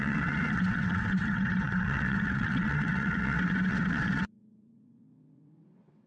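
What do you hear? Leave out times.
Subaru-engined off-road buggy heard from the cockpit, its engine and gravel road noise making a loud, steady drone.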